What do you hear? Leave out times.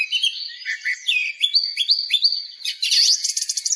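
Songbirds singing.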